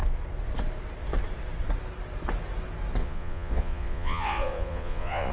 Cuenca, Cuenca, España - #SoundwalkingCuenca 2015-11-27 A soundwalk through the San Antón Quarter, Cuenca, Spain
A soundwalk through the San Antón quarter, Cuenca, Spain.
Luhd binaural microphones -> Sony PCM-D100.